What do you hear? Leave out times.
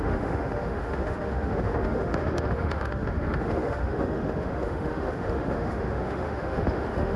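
Steady rumbling road and wind noise from a moving car.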